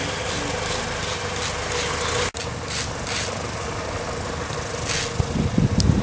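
Small single-engine propeller plane's engine running at low power as it taxis, a steady drone. The sound cuts out for an instant about two and a half seconds in, and louder low thumps and rumbles come near the end.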